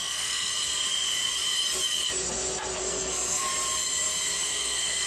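Bandsaw running and cutting through plywood: a steady whine with a few high held tones. The tones break off and change briefly a little past two seconds in.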